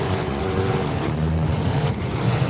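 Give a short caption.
Several gutted front-wheel-drive demolition derby cars revving hard, their engine pitches rising and falling over one another, with repeated metal crash impacts as they ram each other.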